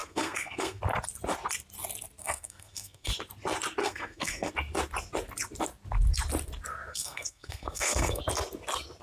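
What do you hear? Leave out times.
Close-miked chewing, lip smacking and wet mouth clicks of a person eating chicken roast and rice by hand, in quick irregular bursts.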